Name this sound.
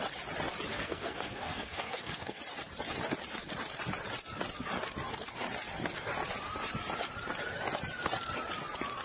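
police siren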